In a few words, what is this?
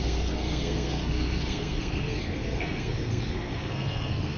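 birds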